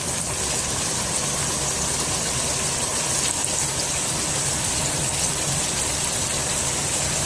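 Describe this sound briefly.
Cubed gourd sizzling steadily in hot oil and liquid in a cooking pot, an even hiss.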